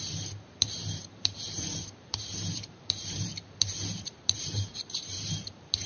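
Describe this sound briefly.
Grafting knife blade being stroked by hand across a wet whetstone, a rhythmic gritty scraping.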